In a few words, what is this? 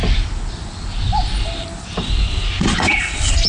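bird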